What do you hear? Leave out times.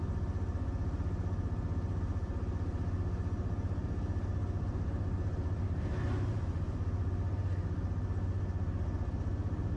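V/Line A class diesel-electric locomotive's EMD two-stroke V16 diesel engine running steadily under way, heard from inside the cab as a constant deep drone.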